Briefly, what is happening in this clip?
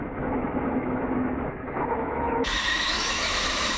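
Remote-control car running with a camera mounted on it: a steady rumble of motor and wheels with whining tones.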